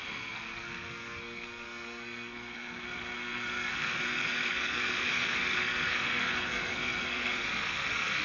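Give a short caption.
Yamaha jet ski engine running at high speed.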